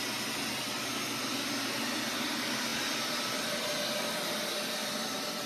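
Neato XV-21 robot vacuum running as it drives across carpet: a steady, even noise.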